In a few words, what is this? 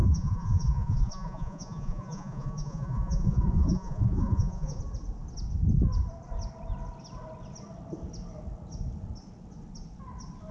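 animal calls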